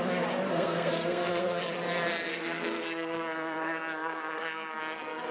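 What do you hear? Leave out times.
Formula 350 racing boats' two-stroke outboard engines running at high revs, several at once, their pitch rising and falling as they pass and turn.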